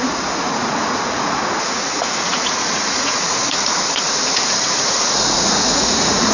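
A few sharp, irregular knocks of a knife striking a cutting board, over a steady background noise.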